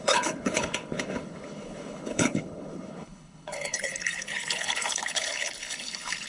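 Brewed coffee poured from a small cup into a metal camp pot: a steady pouring splash from about three and a half seconds in. Before it come a few sharp clicks of the cookware being handled.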